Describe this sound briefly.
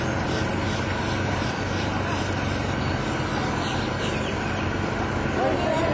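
A steady, low engine drone holding one even pitch.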